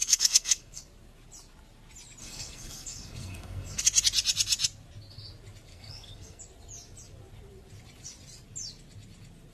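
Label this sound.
songbird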